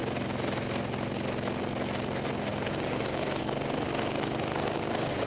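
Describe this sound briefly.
Motorcycle engine heard from the bike itself.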